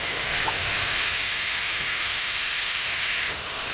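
Steam locomotive standing with steam hissing out low down by its cylinders: a loud, steady hiss that drops off abruptly about three and a half seconds in.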